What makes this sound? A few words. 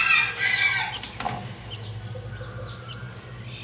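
rooster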